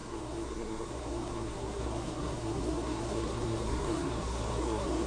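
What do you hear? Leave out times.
A steady mechanical hum.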